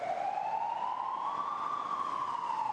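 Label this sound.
siren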